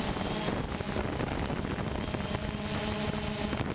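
Quadcopter drone's motors and propellers buzzing steadily as it hovers, a hum whose pitch wavers slightly, with wind buffeting the onboard microphone.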